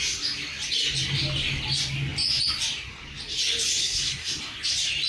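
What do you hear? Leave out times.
Close-up chewing of a soft steamed chicken momo: irregular wet mouth and chewing sounds.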